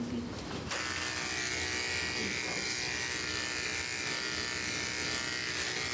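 Electric pet hair clipper switched on about half a second in, then running steadily while it is pushed through a small dog's fur.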